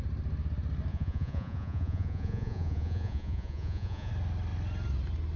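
Motorcycle engine running at low speed as the bike rolls slowly, a steady low pulsing throughout.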